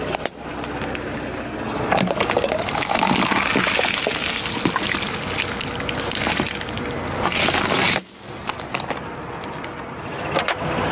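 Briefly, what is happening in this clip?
Car tyre rolling over and crushing small objects, including plastic baby pacifiers and an orange on a plastic plate, giving runs of sharp cracks and crunches. The cracking comes in spells.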